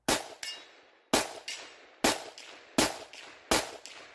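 Five semi-automatic shots from a Zastava ZPAP92 AK pistol in 7.62x39 with a 10-inch barrel, fired through a Strike Industries JCOMP Gen2 muzzle brake. The shots come at a steady pace of about one a second, and each is followed by a fainter echo.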